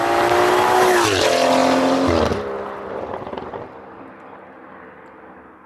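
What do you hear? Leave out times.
BMW X3 M40i's turbocharged B58 inline-six through a valved sport exhaust with free-flow downpipes, accelerating hard.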